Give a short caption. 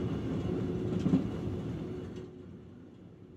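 Autozug car-transport train running on the rails: a steady rumble with a busy clatter of irregular knocks.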